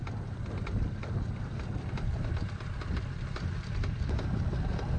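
Wind buffeting the microphone: a steady low rumble, with a few faint light ticks over it.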